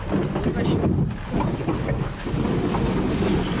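Cabin noise of a car driving along a rutted lane of wet slush and ice: engine running and tyres churning and splashing through the slush, with an uneven, rumbling loudness.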